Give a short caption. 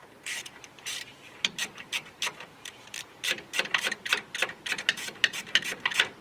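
Hand socket ratchet clicking as a bolt is turned on a front disc brake caliper.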